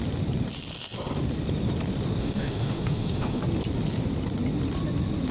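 Night insects trilling steadily in one high pitch, with a brief, loud hiss about half a second in.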